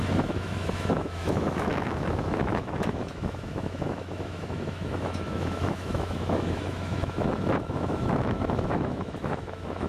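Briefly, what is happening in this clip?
Bobcat 743 skid-steer loader's engine running steadily under load with a thin high whine, while its root-digger bucket digs into the ground at the roots of small trees, with irregular knocks and clatter throughout.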